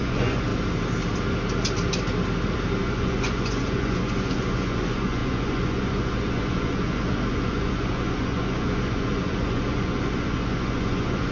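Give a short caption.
A machine running with a steady hum and several steady tones, without any change in speed.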